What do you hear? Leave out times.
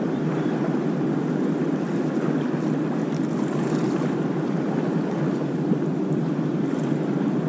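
Sea surf washing on the beach, with wind on the microphone.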